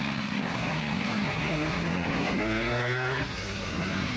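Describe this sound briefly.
Off-road racing car engines revving up and down through the gears as the cars drive through a water splash, with a hiss of spraying water. The engine note shifts abruptly several times as different cars take over.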